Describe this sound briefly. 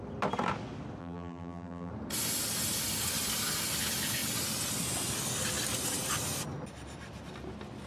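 Wire brush scrubbing rust off a rear wheel hub: a faint, scratchy rubbing.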